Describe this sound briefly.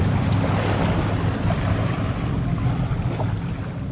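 Lake water lapping over a pebbly shore, a steady wash with wind noise and a low hum beneath, and a few short high chirps.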